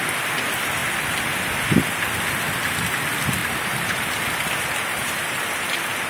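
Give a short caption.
Heavy rain pouring steadily during a thunderstorm, with a few low rumbles of thunder under it.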